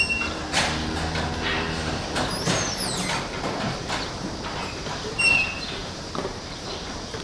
Geräusche aus dem Kuhstall: Kühe muhen, Kind fährt quietschendes Kettcar, im Hintergrund pumpt rhythmisch der Melkroboter /
Sounds coming from the cowshed: Cows mooing, child drives a whining pedal car, in the Background rhythmically pumping of the milking robot
Germany, Germany, 6 July 2014, 13:00